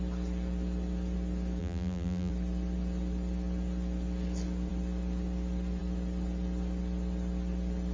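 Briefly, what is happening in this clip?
Steady electrical mains hum with a stack of overtones, unbroken throughout.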